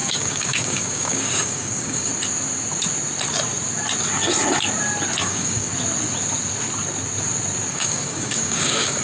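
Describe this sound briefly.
Scattered crinkling of a plastic bag, clicks and handling noises as food is unwrapped and eaten by hand, over a steady faint high-pitched whine.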